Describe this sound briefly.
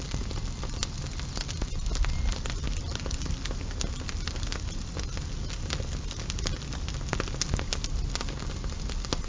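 Lit fuse burning: a steady sizzling hiss with irregular sharp crackles.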